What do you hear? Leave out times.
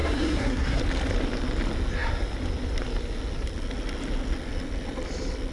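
Mountain bike running fast downhill on a dirt track: tyre noise and knocks from the bike under heavy wind buffeting on the microphone.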